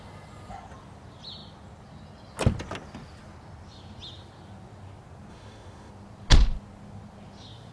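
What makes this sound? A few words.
car door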